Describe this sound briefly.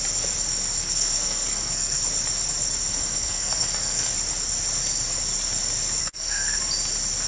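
Steady high-pitched chorus of crickets and other insects trilling without pause.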